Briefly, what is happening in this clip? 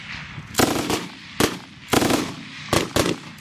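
Small-arms gunfire in a firefight.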